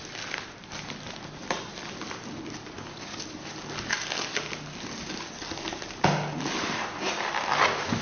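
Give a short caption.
A cardboard shipping box and bubble wrap being handled and pulled apart by hand: irregular crinkling and rustling with many small crackles.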